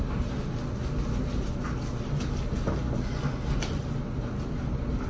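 Steady low rumble of a running laundry machine, with a few faint crinkles and a snap from a black disposable glove being pulled on about one to three seconds in.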